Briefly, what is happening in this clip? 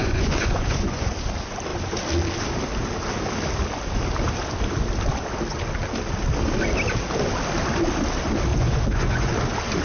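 Wind buffeting the microphone and water rushing and slapping along the hull of a small racing sailboat under way.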